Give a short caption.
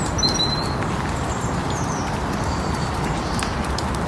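Footsteps on a tarmac path over a steady low outdoor rumble, with faint bird chirps now and then.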